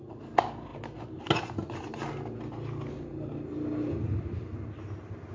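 Plastic drink cups being handled, with two sharp knocks, one under half a second in and another about a second later, and fainter taps, over a steady low hum.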